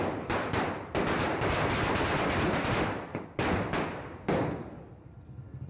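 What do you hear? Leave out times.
A Gnanavel Fireworks 5000-wala string of firecrackers bursting in a rapid, continuous chain of bangs.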